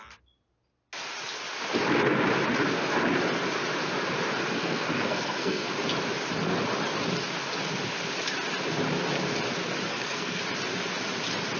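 Steady heavy rain with rolling thunder. It starts suddenly about a second in and grows fuller a second later.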